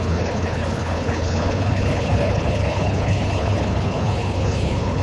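Fire engine running steadily, its pump feeding a hose stream onto the fire. There is a constant engine hum under a broad rushing noise.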